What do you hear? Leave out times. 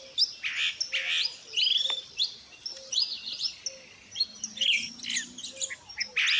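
Several wild birds singing and calling at once: a dense, overlapping chorus of quick chirps, trills and sweeping whistles.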